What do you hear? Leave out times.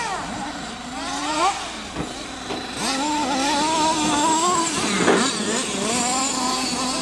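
Small glow-fuel engines of nitro RC buggies revving hard and easing off as the cars race around a dirt track, their high whine rising and falling over and over.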